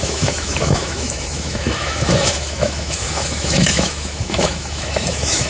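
Komodo dragons tearing at a deer carcass: scattered crunches, knocks and rustles of dry leaf litter as they pull at it, the loudest sharp crack about three and a half seconds in.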